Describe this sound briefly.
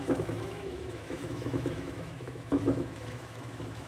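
Onion-tomato masala with freshly added ground spices sizzling in hot oil in a kadai.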